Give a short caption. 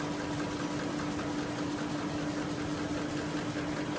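FL Smithe RA WA envelope folding machine running at speed: a dense, fast mechanical clatter with a steady hum.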